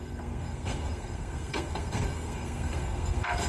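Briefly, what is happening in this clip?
DSNY rear-loader garbage truck idling with a steady low engine hum, while trash bags are picked up and tossed into its open hopper with a few sharp knocks and thuds.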